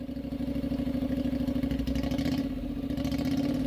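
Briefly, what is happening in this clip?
A 2013 Honda NC700X's 670 cc parallel-twin engine, running with the muffler removed so it exhausts through the open header pipe. A click and a brief whir come first.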